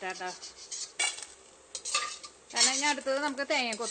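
Stainless steel slotted spatula scraping around a stainless steel kadai while stirring dry-roasting whole spices, metal on metal squealing in short wavering strokes. Quieter with a few clicks in the middle, louder and squealing again in the last second and a half.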